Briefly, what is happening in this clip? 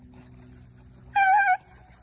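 Beagle-type rabbit hound giving two short, high yelping bays.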